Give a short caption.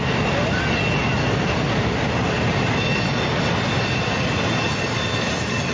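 Norfolk Southern intermodal train of flatcars carrying truck trailers rolling past, with continuous wheel-on-rail rumble.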